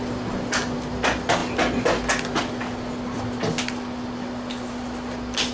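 Typing on a laptop keyboard: a quick run of sharp key clicks about a second in, then a few scattered clicks, over a steady low hum.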